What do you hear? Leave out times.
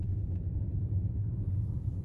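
Steady low road and engine rumble heard from inside a moving car's cabin.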